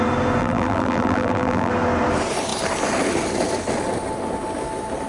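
Propane-fuelled ice resurfacer's engine running with a steady low hum. About two and a half seconds in the hum drops away and a steady hiss with a faint high tone takes over.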